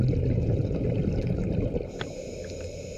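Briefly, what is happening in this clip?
Scuba diver breathing through a regulator underwater: a short hiss on each inhale.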